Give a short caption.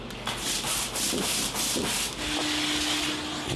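A stiff brush scrubbing a dirty floor in quick back-and-forth strokes.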